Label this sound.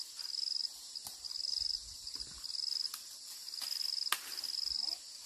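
insect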